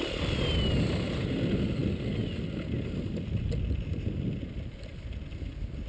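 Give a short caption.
Align T-Rex 550E electric RC helicopter running with a steady whine from its motor, gears and main rotor as it hovers down onto its pad.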